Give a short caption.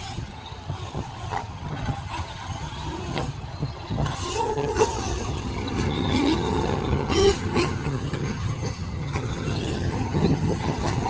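Radio-controlled cars driving hard: electric motors whining and changing pitch as they speed up and slow down, over tyre and dirt noise, with a few sharp knocks.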